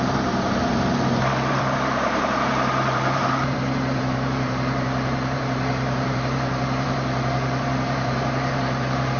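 An engine running steadily at idle, a constant low hum, with a brief higher whine added from about one and a half to three and a half seconds in.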